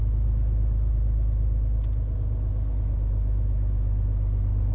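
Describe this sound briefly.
MAN TGX 470 truck's diesel engine and road noise heard from inside the cab while driving at a steady pace, a deep, even drone.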